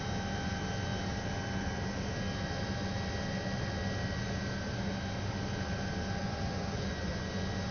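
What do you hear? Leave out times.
Cabin noise of an Alouette III (IAR-316B) helicopter in cruising flight: the Turbomeca Artouste turboshaft and rotor drive running steadily, several high whining tones over a low rotor rumble.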